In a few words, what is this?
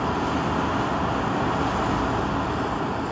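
noise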